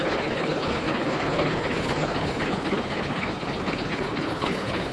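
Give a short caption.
A boat's engine running steadily at idle, a loud continuous mechanical drone.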